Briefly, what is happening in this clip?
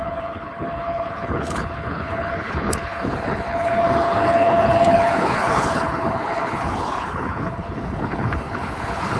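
Outdoor warning siren sounding one steady, unbroken tone that slowly swells and fades, over wind noise and traffic passing on the highway.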